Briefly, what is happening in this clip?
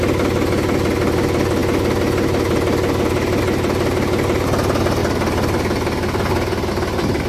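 Sonalika DI-47 RX tractor's diesel engine starting.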